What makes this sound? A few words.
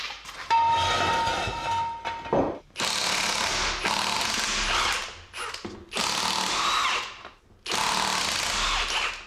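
impact wrench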